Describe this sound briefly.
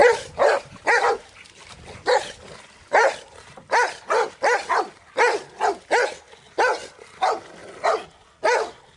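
Rottweilers barking in play, many short barks in quick flurries.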